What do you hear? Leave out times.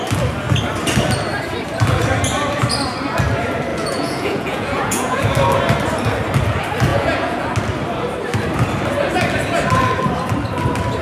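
Several basketballs bouncing irregularly on a hardwood gym floor during warm-up dribbling and shooting, echoing in a large gymnasium, with short high squeaks and chatter of people in the gym.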